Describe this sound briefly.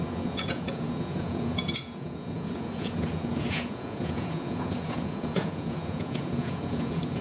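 Scattered metal clinks and clanks of tools and parts being handled.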